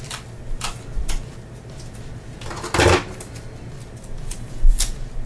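Small craft scissors snipping through sticker paper: a few sharp separate snips, with one louder, longer handling noise a little past halfway.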